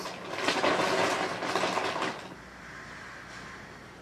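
Water rushing for about two and a half seconds, then dropping away to faint hiss.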